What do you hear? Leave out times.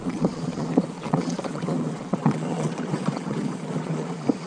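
Small waves lapping against a plastic kayak hull.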